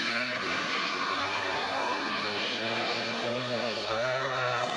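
Motocross dirt bike engine running and revving, its pitch rising and falling again and again as the throttle is worked.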